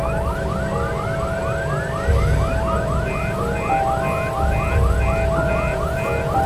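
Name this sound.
siren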